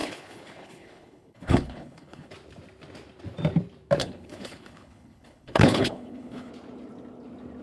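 A handful of separate knocks and clunks of things being handled in a kitchen, about two seconds apart, with a longer rustling burst at the start and the loudest knocks about one and a half and five and a half seconds in.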